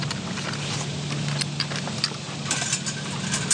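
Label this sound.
goat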